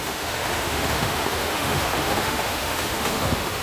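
Heavy hurricane rain pouring steadily onto foliage, roofs and a waterlogged gravel lane.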